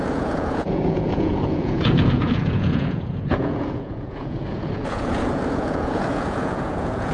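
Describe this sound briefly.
Skateboard wheels rolling over rough pavement.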